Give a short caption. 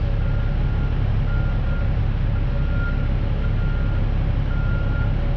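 Semi-truck backing up: its reverse alarm beeps at an even, repeating pace over the steady rumble of the diesel engine.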